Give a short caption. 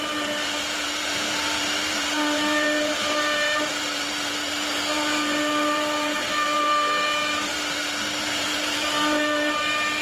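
CNC router spindle whining at a steady pitch while its carving bit cuts a relief pattern into a wooden panel, with a hiss of wood being milled. The upper tones of the whine shift now and then as the cut changes.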